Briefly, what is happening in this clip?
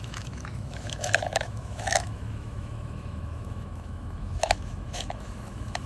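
An animal eating dry food from a bowl: crunching and chewing, with a few sharp crunches standing out.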